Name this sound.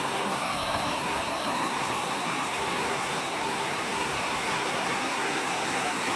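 stream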